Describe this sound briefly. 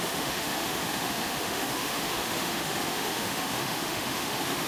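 Steady rushing of a fast mountain stream tumbling over rocks and small drops.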